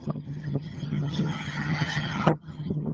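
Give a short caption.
Turbine engines of RC model jets making a high-speed pass: a steady rushing jet noise with a hissing upper edge.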